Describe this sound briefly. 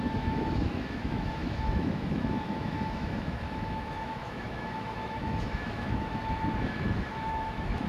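Airbus A320 jet engines at takeoff thrust during the takeoff roll, heard from a distance.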